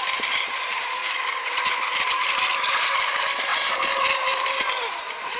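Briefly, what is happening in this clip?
Electric FSR-E class racing RC boats running on the water together: a steady, dense mix of motor whine and spray noise with no break.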